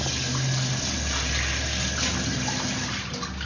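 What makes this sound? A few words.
water tap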